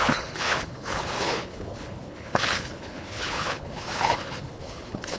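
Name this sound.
grain handling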